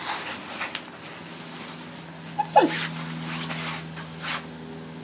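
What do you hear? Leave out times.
A dog mouthing and chewing a plush squeaky toy. There is soft rustling, with two short pitched squeaks.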